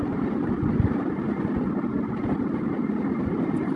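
Steady low background rumble, like a machine running, with a few faint irregular low knocks.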